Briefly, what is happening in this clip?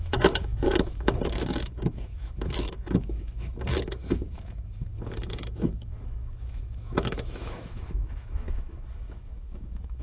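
Ratchet with a 14 mm socket clicking in irregular runs of short strokes as the seat's mounting bolt is tightened down, over a low steady hum.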